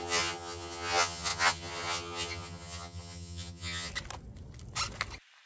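Hands wrapping insulation and tape around air-conditioner refrigerant pipes: irregular rustling, crinkling and scraping with sharp clicks. It cuts off abruptly about five seconds in.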